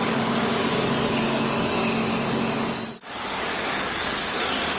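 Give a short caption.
Wind buffeting the microphone over the rush of water, with the Volvo Penta D3-190 five-cylinder diesel stern drive of a Flipper 705 HT motorboat running at speed.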